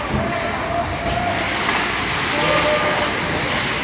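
Rink ambience during an ice hockey game: a steady wash of skates scraping across the ice, with faint wavering calls from players.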